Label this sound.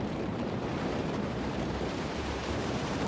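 wind noise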